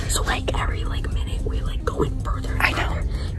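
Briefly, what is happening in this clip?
People whispering in hushed voices, on and off throughout, over a steady low rumble.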